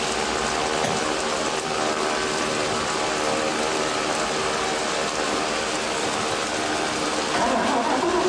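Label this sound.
engine starter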